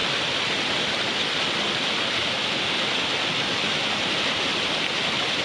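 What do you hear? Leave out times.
White water of a mountain torrent cascading into a pool: a loud, steady rush of water.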